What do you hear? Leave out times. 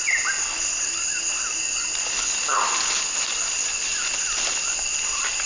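Tropical forest ambience: a steady high-pitched drone of insects.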